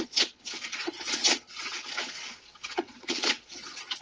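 Small knife slicing open a plastic poly mailer bag: a series of uneven scraping, tearing strokes as the blade cuts through the plastic, with the bag rustling under the hand.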